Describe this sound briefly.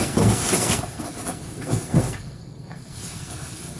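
A cardboard shipping box and its packing material rustling and scraping as they are handled.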